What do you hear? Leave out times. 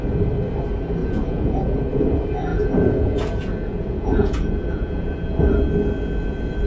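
Talent 3 electric multiple unit running at line speed, heard from the driver's cab: a steady rumble of wheels on rail with a thin steady whine over it and a few sharp clicks now and then.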